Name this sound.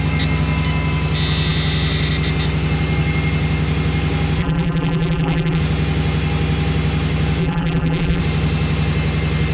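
car engine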